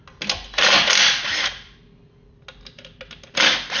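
Cordless impact driver hammering on a bolt of a GY6 scooter engine, in two bursts: one of about a second and a half, then a shorter one near the end, with a few light clicks between them.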